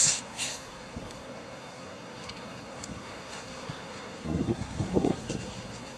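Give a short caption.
Metal spatula scraping across a flat steel griddle plate, in short, sharp strokes at irregular intervals.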